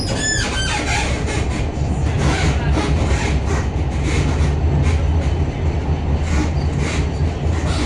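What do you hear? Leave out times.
A tram running on street rails, heard from inside the car.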